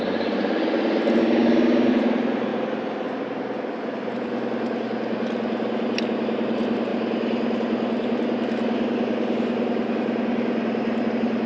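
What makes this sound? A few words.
diesel locomotive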